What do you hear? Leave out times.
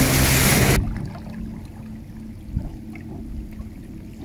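Wind buffeting the microphone and rushing wake water of a small boat running fast under its electric outboard on choppy sea, with a steady low hum underneath.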